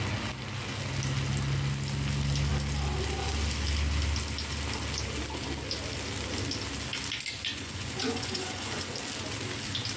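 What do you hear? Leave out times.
Rose cookie batter deep-frying in hot oil in a wok: a steady sizzle, with scattered metal clicks as the cookies are turned and lifted out with tongs.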